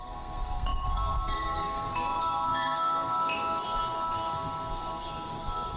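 Chimes sounding as an intro effect: a held cluster of ringing tones with many bright chime strikes tinkling over it at scattered pitches, above a low rumble. It fades in at the start.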